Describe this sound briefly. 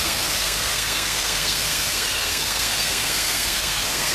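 Steady hiss with a faint low hum, the background noise of an old recording during a pause in the talk.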